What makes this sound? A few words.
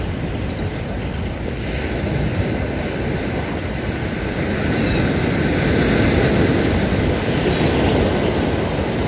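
ocean waves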